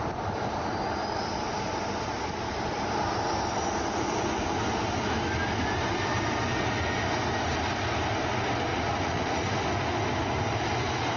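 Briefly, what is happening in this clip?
Jet engines of a Lion Air Boeing 737 spooling up to take-off thrust.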